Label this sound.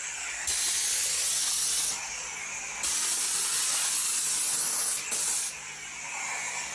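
steam mop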